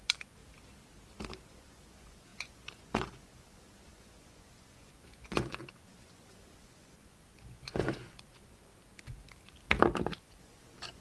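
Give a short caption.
Utility knife blade cutting and scraping slices off bars of soap: irregular crisp scrapes and crunches with quiet gaps between the strokes.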